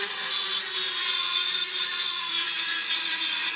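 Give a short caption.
Craftsman variable-speed rotary tool running at high speed, its grinding stone grinding down the head of a steel car door hinge pin.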